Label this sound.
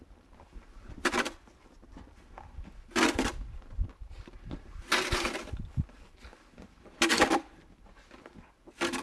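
snow shovel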